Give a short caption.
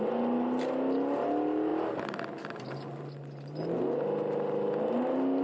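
Ford AU II LTD's 5.6-litre V8 accelerating hard in first gear, heard inside the cabin.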